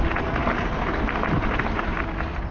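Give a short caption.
Wind rumble and rolling noise from riding a full-suspension folding electric bike, with frequent small clicks and rattles from the bike over the ground.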